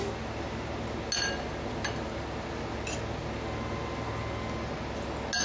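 China dish and glass mixing bowl clinking together as chicken pieces are tipped and scraped from the dish into the bowl. There are two sharp, ringing clinks, about one and a half seconds in and again near the end, with lighter taps between.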